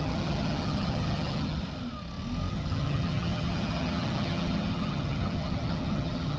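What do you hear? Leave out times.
JCB 3DX backhoe loader's four-cylinder diesel engine running under load while the front bucket pushes and carries soil.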